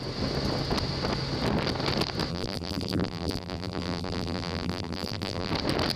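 Wind rushing over the microphone of a camera on a moving motorcycle, with the bike's engine running steadily underneath and frequent short knocks and rattles.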